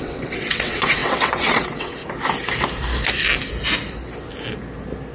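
A magazine page being turned by hand: paper rustling and crinkling for about four seconds, loudest about one and a half seconds in.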